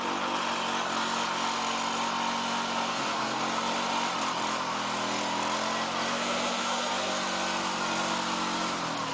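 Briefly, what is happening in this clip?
Polaris Sportsman 500 ATV's single-cylinder four-stroke engine held at high revs as the quad ploughs through deep mud and water.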